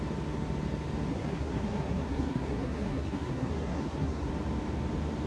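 Steady mechanical hum over a constant noise, with a thin high whine held throughout.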